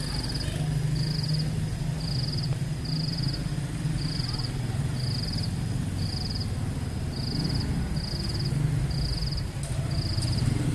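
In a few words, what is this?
cricket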